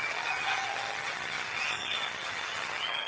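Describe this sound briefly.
Audience applauding steadily, with long high whistles gliding up and down over the clapping several times.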